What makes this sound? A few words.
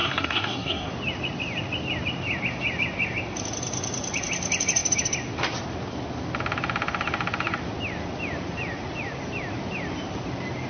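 woodpecker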